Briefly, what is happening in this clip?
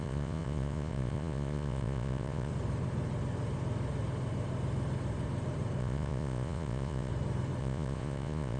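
Fire engine's engine running steadily at the fire ground, a loud, even low drone that holds constant.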